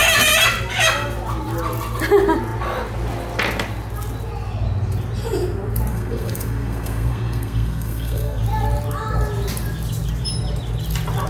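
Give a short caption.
Chickens clucking.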